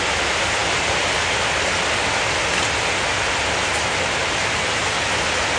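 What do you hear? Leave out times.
Steady, even rushing noise with no change in level.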